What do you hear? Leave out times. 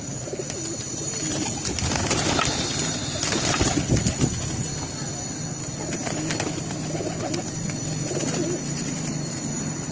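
Several domestic pigeons cooing in a wire-mesh loft.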